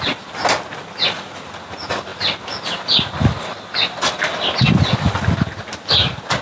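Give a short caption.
German shepherd puppies eating from stainless steel bowls: scattered clicks and clinks of teeth and muzzles against the metal, with chewing.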